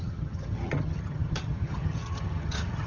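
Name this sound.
motorcycle parts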